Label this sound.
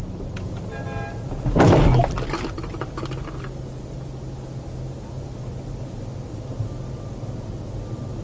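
car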